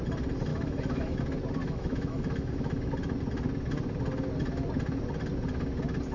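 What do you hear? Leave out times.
Caterpillar C13 ACERT diesel engine of a NABI 40-SFW transit bus running steadily, heard from the rear seats inside the bus.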